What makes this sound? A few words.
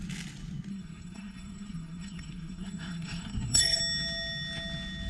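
bell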